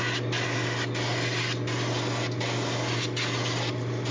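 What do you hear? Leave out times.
Airbrush spraying white base-coat paint through scale netting onto a lure blank.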